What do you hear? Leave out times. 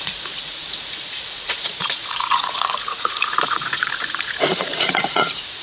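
Scattered clinks and taps of forks on plates, and a drink poured from a glass bottle into drinking glasses.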